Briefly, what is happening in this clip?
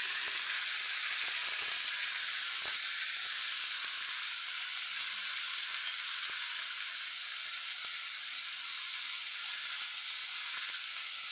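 Chopped fresh spinach sizzling in hot oil in a kadhai, just added onto fried garlic, green chillies and cumin: a steady hiss that eases a little as it goes on.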